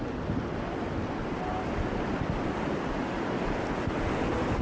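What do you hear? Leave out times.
Rapids of a fast river rushing over a rocky riffle, a steady loud wash of water, with wind buffeting the microphone.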